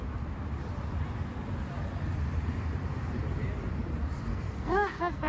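Steady road traffic rumble from cars and buses on a busy city street, with a woman's voice coming in about five seconds in.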